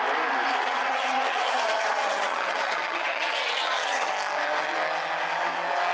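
Several mini stock race cars running at racing speed, their engine notes rising and falling as they go by. About two and a half seconds in, one engine's pitch dips and climbs again as it passes.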